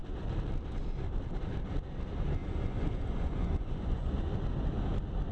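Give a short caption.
McLaren 12C's twin-turbo V8 running hard at track speed, heard from inside the cabin over a heavy, steady rumble of road and tyre noise.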